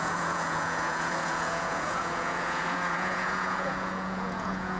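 Fiat Seicento rally car's engine running under load as the car drives the course, its pitch holding steady, rising a little about three seconds in and dropping back near the end.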